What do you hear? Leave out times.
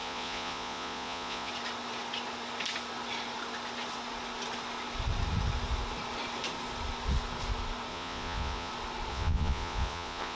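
Steady mechanical hum with a faint constant whine, like an electric fan running.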